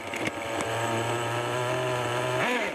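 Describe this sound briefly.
Kyosho Mad Force RC monster truck's small nitro engine revving up and down as the truck drives.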